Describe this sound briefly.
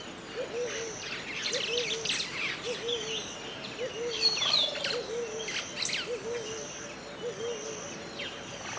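Mixed wild birdsong.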